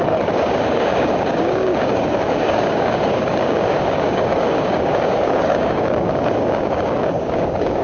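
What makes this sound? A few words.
wind and skis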